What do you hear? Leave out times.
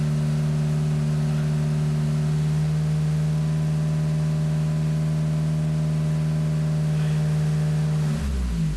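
Turbocharged Honda B16 four-cylinder engine of a Civic VTi held at a steady engine speed.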